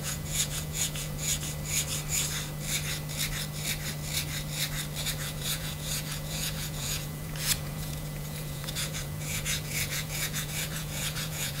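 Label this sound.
knife scraping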